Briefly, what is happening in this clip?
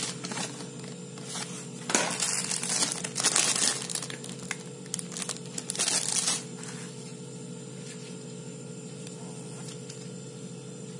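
A white plastic courier mailer bag is torn open and crinkled by hand.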